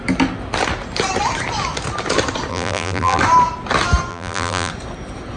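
Paper bag and tissue wrapping crinkling and rustling as takeaway food is unpacked by hand, with irregular sharp clicks and taps.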